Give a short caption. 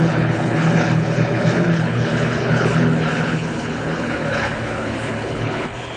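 A formation of four Extra 330LX aerobatic aircraft flying overhead, their piston engines and propellers droning with several overlapping tones.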